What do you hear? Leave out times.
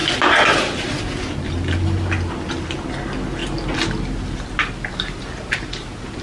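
Close-up eating sounds of fried chicken drumsticks.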